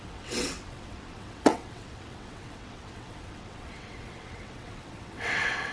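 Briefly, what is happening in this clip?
A woman sniffling after crying.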